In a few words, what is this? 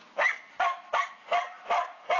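dog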